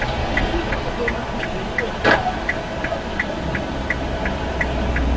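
Car turn-signal indicator ticking steadily, nearly three ticks a second, over a low engine and road rumble in the cabin. A single sharper click sounds a little past two seconds in, and everything cuts off abruptly at the end.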